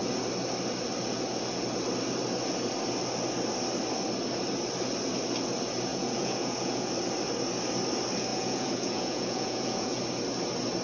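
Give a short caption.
Steady mechanical hum and hiss of indoor cooling and ventilation equipment.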